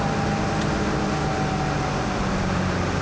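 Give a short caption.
Lower-deck interior sound of a 2008 Alexander Dennis Enviro 500 double-decker bus on the move: its diesel engine and drivetrain running over road noise.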